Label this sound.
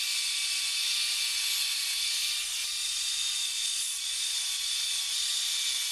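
grinder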